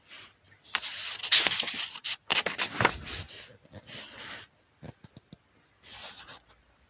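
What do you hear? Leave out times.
Paper book pages being turned and handled by hand.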